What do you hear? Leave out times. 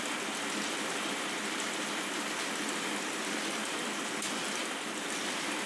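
K'nex robot arm running a program: its plastic gears and transmissions turning with a steady whirring clatter.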